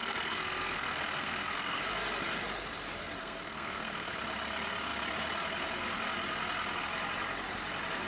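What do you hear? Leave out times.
Truck engine running steadily as the vehicle crawls along a rutted, muddy dirt road.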